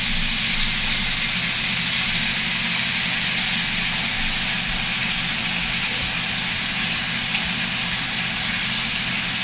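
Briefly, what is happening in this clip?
Raw bacon strips sizzling in a hot frying pan, a steady hiss over a low steady hum.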